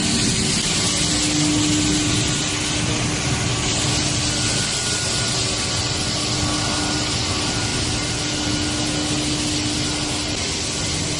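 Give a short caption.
Plastic film recycling and pelletizing line running: compactor-agglomerator and extruder machinery make a steady mechanical hum with a held mid-low tone and a high hiss.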